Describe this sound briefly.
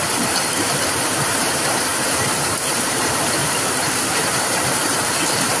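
Steady heavy rain falling on leafy tropical plants and bare ground: an even, unbroken hiss.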